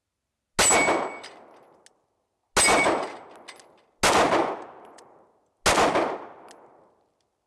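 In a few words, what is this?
pistol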